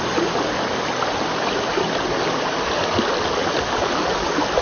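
Shallow creek running over rocks: a steady rush of moving water.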